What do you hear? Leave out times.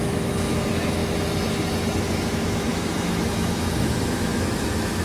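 Mobile crane's diesel engine running steadily with an even hum while it lifts a precast concrete bridge girder.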